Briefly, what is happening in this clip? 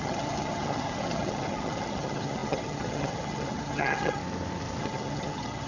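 Portable fire pump engine running steadily under the hiss of water jets from the hose nozzles.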